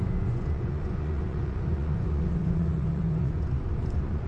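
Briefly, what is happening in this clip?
Siemens S70 streetcar rolling along its track, heard from inside the car: a steady low rumble of wheels and running gear, with a faint low hum that comes and goes.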